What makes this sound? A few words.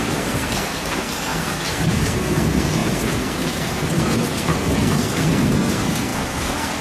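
thunderstorm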